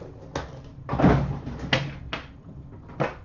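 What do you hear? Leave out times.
Irregular clicks, knocks and rustles of hands unwrapping and opening a metal trading-card tin and pulling out its cardboard inner box, with a few sharper knocks among them.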